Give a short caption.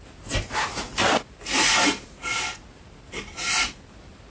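Pencil scratching across pine battens against a speed square, in short strokes, with rubbing and scraping as the battens and square are shifted on the wooden floor.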